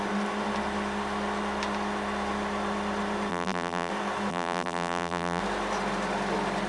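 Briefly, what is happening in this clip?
Volvo 142S rally car's four-cylinder engine running at a steady pitch while the car stands still, heard from inside the cabin.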